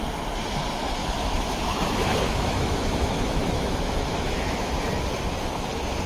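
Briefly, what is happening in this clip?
Sea surf washing on the beach.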